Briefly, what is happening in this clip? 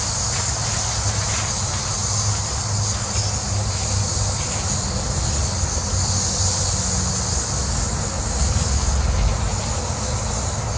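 Chorus of many cicadas buzzing as they are flushed from a tree: one steady, high, unbroken drone, with a low rumble underneath.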